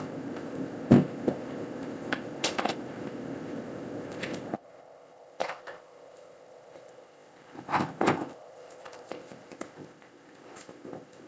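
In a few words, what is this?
laptop case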